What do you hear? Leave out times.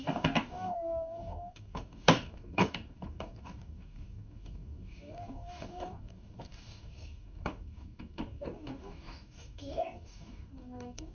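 A young girl's quiet, wordless vocalizing and murmured play voices while she plays with dolls, with a few sharp clicks and knocks of plastic toy pieces being handled.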